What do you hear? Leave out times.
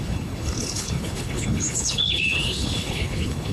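Songbirds singing and chirping.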